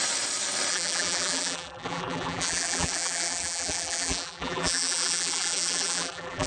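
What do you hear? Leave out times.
Arc welding on steel.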